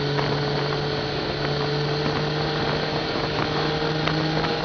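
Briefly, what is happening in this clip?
Sport motorcycle engine heard from the rider's seat, accelerating.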